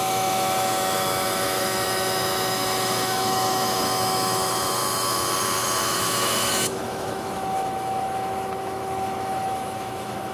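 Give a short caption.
Benchtop jointer motor and cutterhead running with a steady hum.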